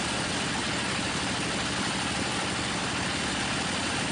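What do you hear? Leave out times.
Sawmill bandsaw running steadily, its band blade ripping lengthwise through a teak log with an even, unbroken machine noise.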